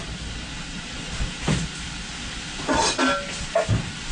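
Cookware knocking and clanking as a pot lid is fetched and handled for a saucepan, a few separate knocks with the loudest a little past two and a half seconds in.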